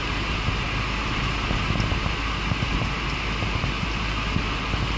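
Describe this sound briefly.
Road noise inside a small car's cabin at about 70 km/h: a steady drone of engine, tyres and wind.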